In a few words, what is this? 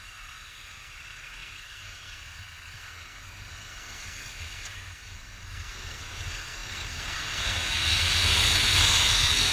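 motorcycle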